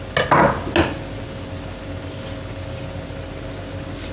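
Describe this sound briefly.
Kitchen knives clinking on a plastic cutting board as one knife is put down and another picked up.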